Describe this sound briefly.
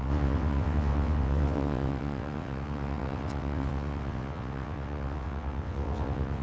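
A ship's diesel engine running with a steady low throb, mixed with the rush of water from a bow wave and wake.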